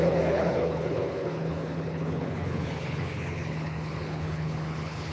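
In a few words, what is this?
wasps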